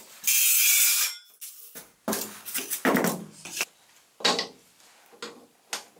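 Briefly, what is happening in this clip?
Thin wooden strips being handled.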